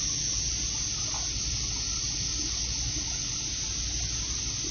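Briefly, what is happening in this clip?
Steady, high-pitched hiss of background noise that does not change; the light scraping of the rod in the o-ring housing cannot be picked out of it.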